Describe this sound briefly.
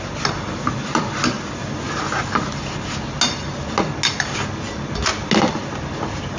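Irregular sharp clicks and knocks of kitchen utensils against a nonstick frying pan.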